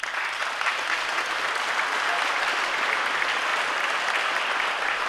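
Audience applauding, the clapping swelling sharply under half a second in and then holding steady.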